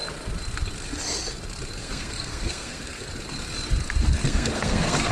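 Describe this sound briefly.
Mountain bike running downhill over a dirt and leaf-litter trail.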